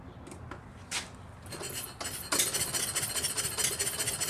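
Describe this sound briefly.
Model Mery Explosive engine, a double-acting coal-gas engine, being started.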